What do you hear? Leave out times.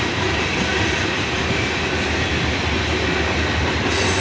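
CSX freight train's tank cars and covered hoppers rolling past close by: a steady, loud rumble of steel wheels on rail, with a continuous clatter.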